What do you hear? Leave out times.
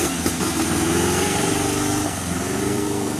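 Off-road 4x4 competition truck's engine running and revving up and down, its pitch rising and falling through the stretch.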